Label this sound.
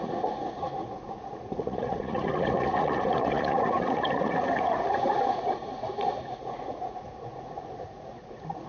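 scuba bubbles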